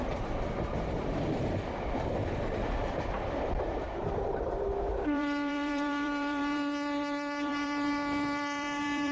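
Electric local train running along the track with a steady noise of wheels and carriage. About five seconds in, a train horn sounds one long, steady, unbroken blast, louder than the running noise, lasting to the end.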